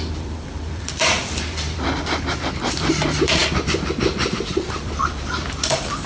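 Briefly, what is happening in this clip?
Knife slicing bell peppers on a plastic cutting board: faint cutting and scraping strokes.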